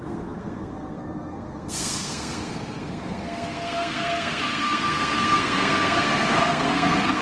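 Alstom NS-93 rubber-tyred metro train running into a station, its rushing noise growing louder from about two and a half seconds in, with a whine coming and going on top. A short sharp hiss sounds about one and a half seconds in.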